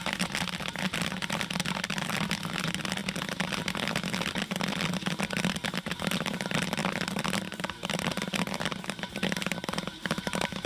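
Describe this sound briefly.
Popcorn kernels popping in hot coconut oil in a large steel kettle corn popper, a dense rapid crackle of pops as a wooden paddle stirs the batch, over a steady low hum.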